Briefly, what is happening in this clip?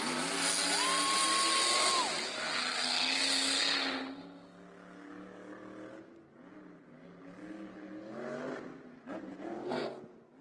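Monster truck engine revving hard, its pitch rising and falling as the throttle is worked.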